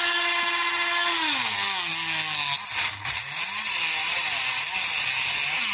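Parkside rotary tool with a small cut-off disc, running at a steady high pitch, then bogging down to a much lower, wavering pitch from about a second in as it cuts into the heater element's metal pipe. Near the end it speeds up again as the disc comes free.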